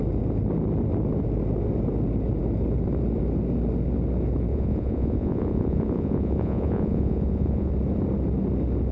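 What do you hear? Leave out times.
1940 Waco biplane in flight: its radial engine running steadily under heavy rushing wind on a camera mounted out on the wing.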